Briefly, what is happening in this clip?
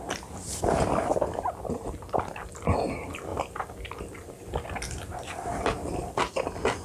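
Close-miked eating of curry rice with glass noodles.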